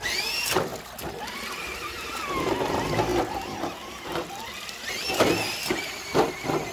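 RC crawler's electric motor and gears whining, the pitch rising and falling with the throttle, with several sharp knocks along the way.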